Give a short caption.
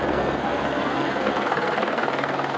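Helicopter carrying an underslung load on a long line.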